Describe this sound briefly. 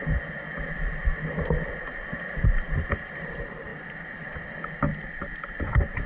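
Underwater sound of a speargun shot.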